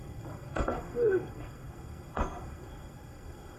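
Two blows of a sledgehammer on a steel splitting wedge set in a log, each a sharp metallic clink with a brief ring, about a second and a half apart.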